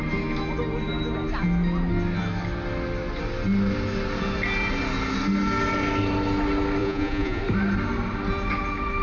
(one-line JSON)
{"title": "Lishui Road, Shanghai - singing", "date": "2013-11-27 18:13:00", "description": "People singing in the street, Traffic Sound, Binaural recording, Zoom H6+ Soundman OKM II ( SoundMap20131127- 6 )", "latitude": "31.23", "longitude": "121.49", "altitude": "16", "timezone": "Asia/Shanghai"}